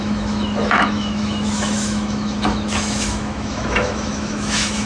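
A few sharp clicks and knocks of hands and fruit on a wooden table, the loudest about a second in, with light rustles, as a baby macaque handles longan fruit. A steady low hum runs underneath.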